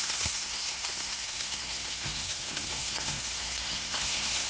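Diced onions sizzling in hot oil in a frying pan: a steady frying hiss with a few faint pops.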